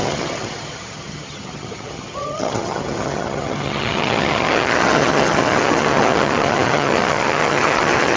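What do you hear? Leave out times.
Ocean surf breaking and washing up a sandy beach, coming in surges.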